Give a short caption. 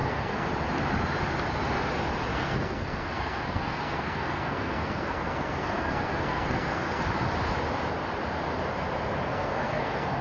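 Steady, even jet roar from a Boeing VC-25A (747-200B) on final approach, heard from the ground and mixed with wind on the microphone.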